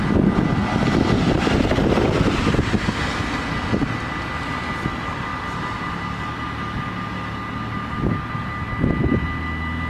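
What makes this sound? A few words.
crossing bell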